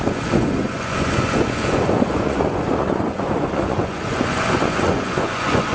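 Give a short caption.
Truck engine idling steadily.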